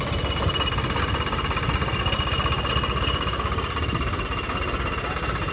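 Swaraj 855 FE tractor's three-cylinder diesel engine running steadily at low revs as the tractor creeps along, a rapid low thudding with a thin steady high whine above it.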